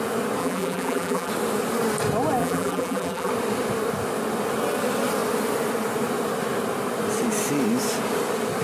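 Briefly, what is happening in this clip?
A colony of honey bees buzzing around an opened hive during a frame inspection: a steady, even hum of many bees.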